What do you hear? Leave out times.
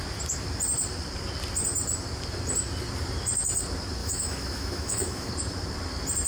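Insects chirping outdoors.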